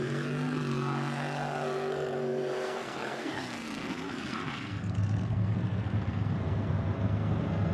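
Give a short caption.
Mud-bogging truck's engine revving, loud throughout.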